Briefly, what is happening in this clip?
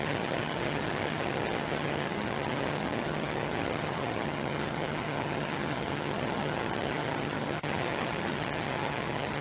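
Big ocean surf breaking, heard as a steady, even wash of noise with no single crash standing out.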